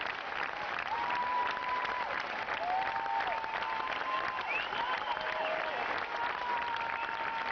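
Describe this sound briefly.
A large concert crowd applauding and cheering without a break: dense clapping with long, held tones from the crowd rising and falling over it.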